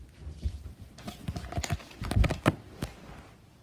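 Playing cards being handled: scattered light taps and rustles of card stock with a few low bumps, densest and loudest a little past halfway.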